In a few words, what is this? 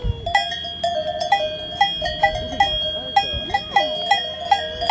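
cowbell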